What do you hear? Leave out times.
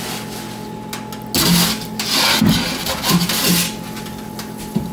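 Wooden pizza peel scraping and knocking on the baking stone inside an Ooni Volt electric pizza oven as the pizza is pulled out, turned and slid back.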